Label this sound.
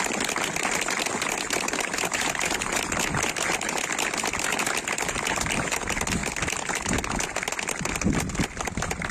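applause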